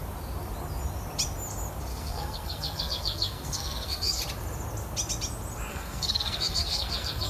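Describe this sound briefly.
Forest songbirds singing: rapid high trills through the first two thirds.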